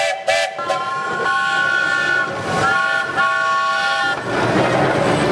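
Steam traction engine whistle blowing: two short toots, then two longer blasts with several pitches sounding together, stopping about four seconds in. After that, a steady mechanical rumble.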